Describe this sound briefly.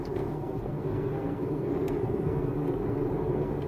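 A car driving along a paved road, heard from inside the cabin: steady engine and tyre noise, with a few faint clicks through it.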